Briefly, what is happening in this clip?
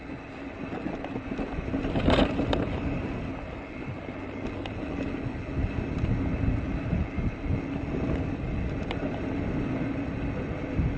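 Mountain bike rolling down a dirt trail.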